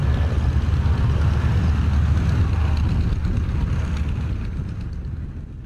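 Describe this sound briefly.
Supermarine Spitfire's V12 piston engine running with a deep, rough drone as the fighter lands and rolls along grass.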